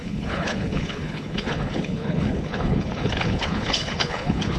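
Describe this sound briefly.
Mountain bike riding fast down a dirt singletrack: tyres rolling over packed dirt and dry leaves, with the bike rattling and knocking over bumps and roots, and wind on the microphone.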